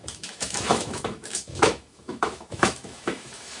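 Light, irregular clicks and rustles of handling as a clock radio's power cord is plugged into a wall outlet.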